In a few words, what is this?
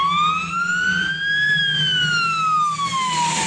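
siren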